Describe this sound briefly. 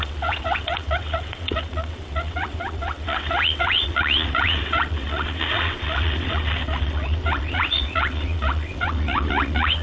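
Small animal squeaking in rapid runs of short, high, rising chirps, over a steady low hum.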